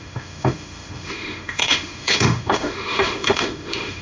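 Dry-erase marker drawing a line on a whiteboard: a string of faint scratches and taps, and the marker laid down on the board.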